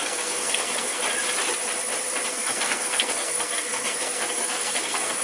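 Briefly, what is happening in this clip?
Wood lathe running with a paper towel pressed against the inside of the spinning wooden bowl, buffing friction-heated wax to a shine: a steady hiss over the lathe motor's faint whine.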